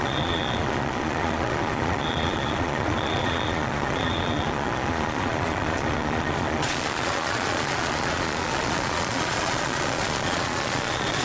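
Fire trucks' engines running steadily, with a reversing alarm beeping in short runs near the start and again near the end. A hiss comes in about six and a half seconds in.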